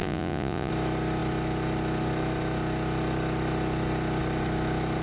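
Westinghouse WGen3600DF open-frame generator running steadily on gasoline. Under half a second in, its engine note changes as the electric water heater's load of about 12 amps comes on, and it takes the load with virtually no surge.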